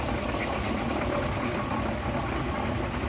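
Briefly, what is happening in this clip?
Case steam traction engine running steadily as it drives slowly past.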